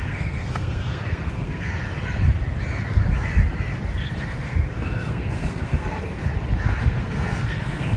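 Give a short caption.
Birds calling in the trees, many short overlapping calls, over a steady low rumble.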